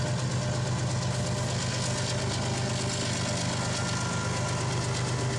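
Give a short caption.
GE ES44AC diesel-electric locomotive's four-stroke GEVO V12 prime mover running under load as it hauls a freight train past, a steady deep engine drone with many overtones, over the rumble of the train's wheels on the rails.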